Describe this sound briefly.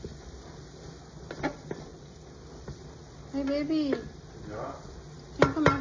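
Diced onion, carrots and peas sizzling steadily in a frying pan as the added water cooks off, with occasional sharp clicks of a wooden spoon against the pan while stirring.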